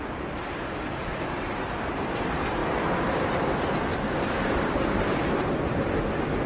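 Jet aircraft engines, a steady roar that grows slowly louder as the aircraft approaches, with a faint steady tone running through it.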